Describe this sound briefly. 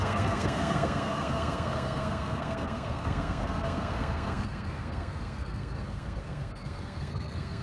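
Zurich trams passing at close range.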